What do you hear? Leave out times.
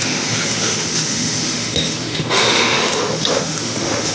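A fork clicking and scraping against a plate while someone eats eggs: a few sharp, scattered clicks over a steady low background hum.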